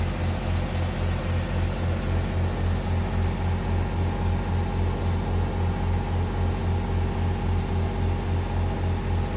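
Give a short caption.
Miller Big Blue 600X welding generator's diesel engine running steadily, with an even low throb.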